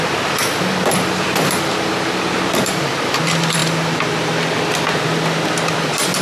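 Sharp clicks and knocks of hands working an Aero Catch quick-release bumper fastener and the front bumper edge into place on a Nissan 240SX, several of them spread out, the loudest about a second and a second in.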